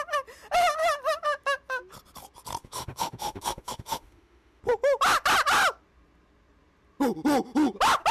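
A young man's voice putting on a woman's laugh: a high, warbling giggle and quick breathy titters, then after a short pause loud, rapid, animal-like cackling in runs of short bursts.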